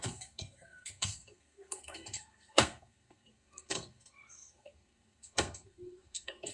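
Irregular clicks and knocks of hands pressing a front-load washer's rubber door boot seal back onto the lip of the door opening, with the sharpest knock about two and a half seconds in.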